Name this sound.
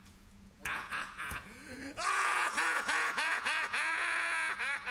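laughter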